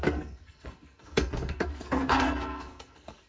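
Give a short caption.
Hands pressing and patting soft bread dough on a metal tray.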